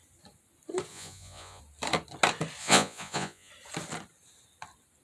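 A doll's cardboard and plastic packaging being handled and pulled apart to free the doll. It makes a quick run of clicks, knocks and rustles from about half a second in, densest near the middle.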